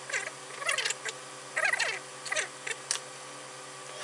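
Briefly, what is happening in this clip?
Suit-trouser fabric rustling and rubbing as it is smoothed and folded flat by hand on a worktable.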